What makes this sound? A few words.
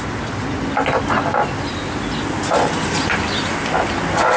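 aluminium foil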